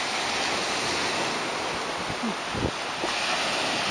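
Ocean surf washing steadily onto a sandy beach, with wind buffeting the microphone in a few low thumps a little over halfway through.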